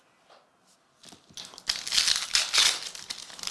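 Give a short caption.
Foil wrapper of a 2023-24 Select basketball hobby card pack being crinkled and torn open by hand.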